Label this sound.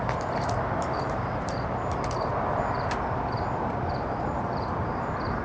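cat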